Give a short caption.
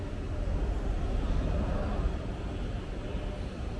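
A subway train running, a steady low rumble.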